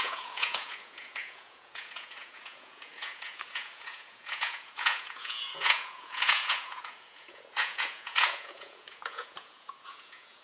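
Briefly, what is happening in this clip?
Plastic Hot Wheel puzzle cube clicking and clacking in quick irregular clusters as its layers are turned by hand while it is being scrambled.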